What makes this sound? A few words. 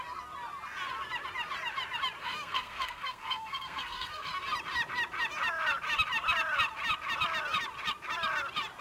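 bird flock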